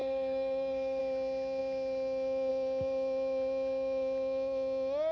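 A male football commentator's long drawn-out goal cry, "goooool", held on one steady note for about six seconds, then swelling and bending up in pitch near the end before falling away.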